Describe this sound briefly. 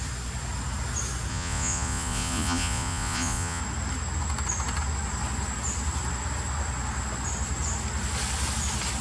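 Insects chirping in the background.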